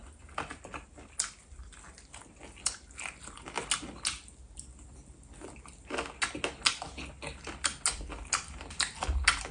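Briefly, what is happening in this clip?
A person eating chicken feet: wet chewing and sucking with many short, sharp mouth clicks and smacks, coming in runs with brief pauses.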